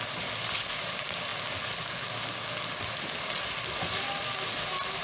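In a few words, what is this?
frying onions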